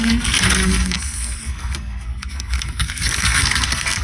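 Paper takeout bag rustling and crinkling as a hand rummages inside it among the wrapped food, with dense, irregular crackles.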